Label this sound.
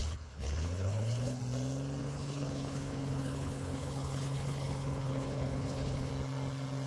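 truck engine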